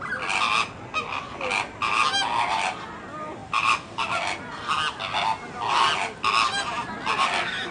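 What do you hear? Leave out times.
A flock of flamingos honking.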